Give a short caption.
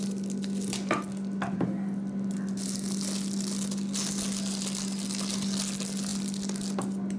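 Clear plastic wrap crinkling and crackling as a wax melt is unwrapped by hand, with a few sharp snaps along the way.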